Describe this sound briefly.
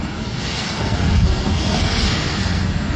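Street traffic going by with a steady low rumble and passing vehicles swelling now and then.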